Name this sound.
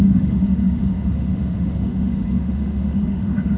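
bald eagle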